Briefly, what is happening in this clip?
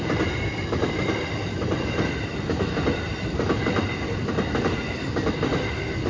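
Watco grain train passing close.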